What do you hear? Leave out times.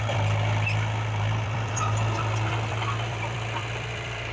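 Diesel engines of a dump truck and a small Komatsu D20P crawler bulldozer running steadily.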